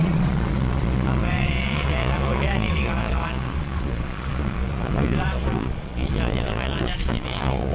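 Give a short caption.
Motor-scooter engines running close by in slow town traffic, over a constant low rumble of wind on a moving bicycle-mounted microphone.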